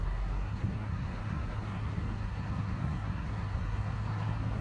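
An engine idling steadily with a low hum. Its deepest note drops away about half a second in.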